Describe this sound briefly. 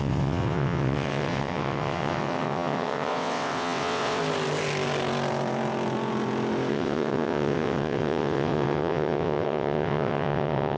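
V8 drag racing engines: a rail dragster's engine runs through a burnout.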